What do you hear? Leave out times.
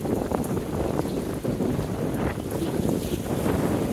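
Wind buffeting the microphone in uneven gusts, over waves washing against the rocks along the pier.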